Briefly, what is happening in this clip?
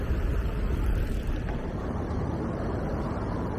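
Wind buffeting the camera's microphone while riding along a city street: a steady low rumble, with road traffic underneath.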